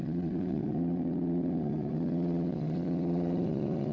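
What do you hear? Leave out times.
Subaru's turbocharged flat-four engine heard from inside the cabin, revs climbing and falling back again and again while held under about 4,500 rpm during break-in of a new engine. Several short breaks in the pitch come between the climbs.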